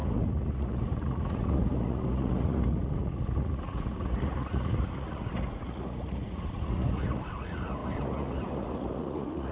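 Steady wind noise buffeting the microphone over the wash of choppy sea water around a small boat.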